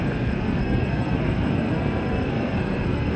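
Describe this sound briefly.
Multirotor drone's motors and propellers running steadily: a constant whine of several fixed high tones over a dense rush of air, as picked up by the camera on board.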